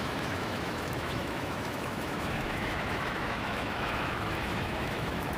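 Steady hiss of rain, growing a little louder about halfway through.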